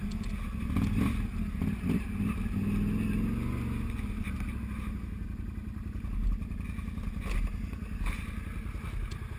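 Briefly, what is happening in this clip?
Can-Am Outlander 1000's V-twin engine running.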